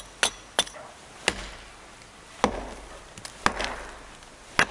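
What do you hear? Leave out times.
Hatchet chopping and splitting a short log section on a chopping stump.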